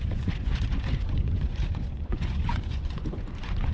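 Wind buffeting the microphone in a steady low rumble, with choppy waves slapping and splashing irregularly against a kayak's hull.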